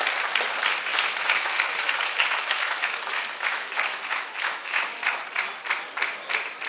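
Audience applauding, dense at first and thinning to scattered, separate claps as it dies away.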